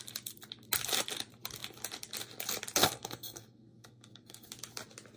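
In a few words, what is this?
card pack wrapper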